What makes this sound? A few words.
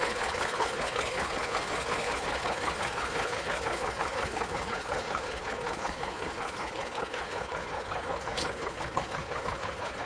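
tractor engine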